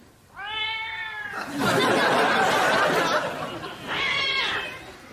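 Cat yowling: a long drawn-out call, then a loud harsh hissing screech, then a second shorter yowl.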